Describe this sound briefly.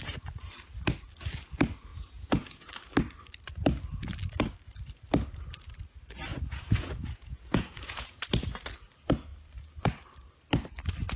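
Homemade knife chopping into a dead log, a sharp woody knock with each stroke.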